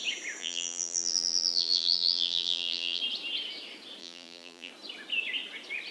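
Birds chirping in the background: rapid runs of short, high notes, some sliding downward, which fade about three and a half seconds in and pick up again near the end.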